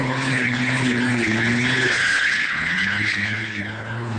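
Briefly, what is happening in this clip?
A car doing donuts: its engine revs rise and fall over and over while the tyres squeal on and off.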